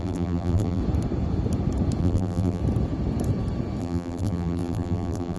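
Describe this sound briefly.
Bullet electric fishing winch running steadily with a faint whine as it winds a longline onto its spool, under a heavy low rumble of wind on the microphone.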